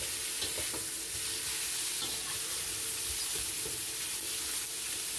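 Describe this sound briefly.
Vegetables stir-frying in a wok: a steady sizzle, with the spatula scraping and clicking against the pan.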